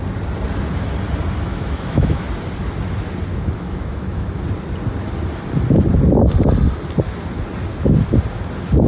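Wind buffeting the microphone in irregular gusts, with stronger gusts about five and a half seconds in and again near the end.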